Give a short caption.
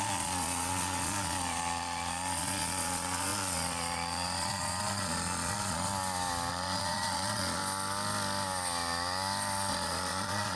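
Backpack brush cutter engine running as it cuts grass, its pitch rising and falling over and over as the blade bites in and frees up.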